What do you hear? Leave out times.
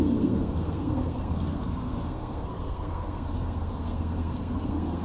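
Outdoor background.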